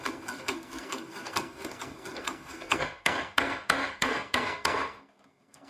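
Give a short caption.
Brace and auger bit boring into a pine beam, the bit crunching and scraping through the wood in rapid strokes.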